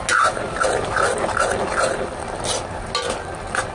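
A steel ladle stirring chickpea curry in a kadhai (wok), scraping the pan in short strokes about twice a second for the first two seconds, then a few sharper knocks against the pan.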